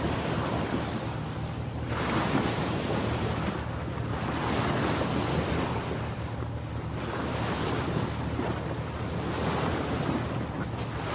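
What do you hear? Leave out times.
Small waves breaking and washing up a sandy beach.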